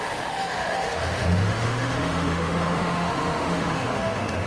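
Engine of a 4x4 SUV stuck in mud, running steadily. About a second in it settles into a louder, steady low drone.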